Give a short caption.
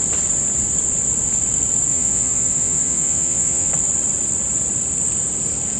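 A steady, high-pitched drone of rainforest insects, one unbroken band of sound.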